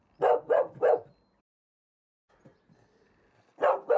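A blue roan cocker spaniel barks at the camera, wary of it: three quick barks, a pause of about two and a half seconds, then three more near the end.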